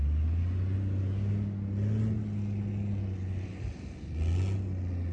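Walnut tree shaker running: a loud, steady low engine hum that starts abruptly, dips briefly about three and a half seconds in and picks up again as the machine shakes the nuts down from the trees.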